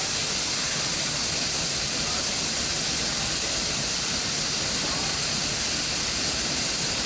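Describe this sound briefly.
Victorian Railways R class 4-6-4 steam locomotive R761 standing still, with steam escaping low around its cylinders in a loud, steady hiss.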